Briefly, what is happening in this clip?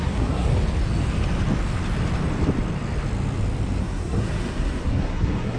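Steady low rumble of wind buffeting an action camera's microphone on a moving bicycle, mixed with road noise.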